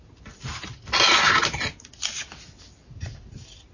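Paper being handled and cut with small craft scissors: a longer paper rustle about a second in, the loudest sound, then a few short, fainter snips and rustles.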